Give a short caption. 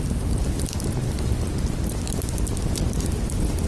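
Wood campfire burning.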